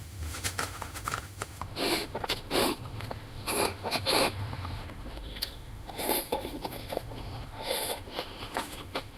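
Close-miked eating of cup ramen noodles: a few loud slurps of noodles in the first half, then wet chewing with many small mouth clicks.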